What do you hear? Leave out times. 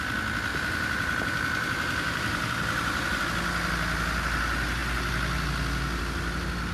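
Engines of a slow convoy of vehicles, cars and a motorcycle, running at low speed as they pass while towing parade floats.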